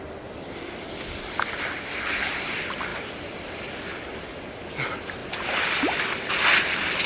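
Icy sea water splashing and lapping around a winter bather, growing louder over the last few seconds.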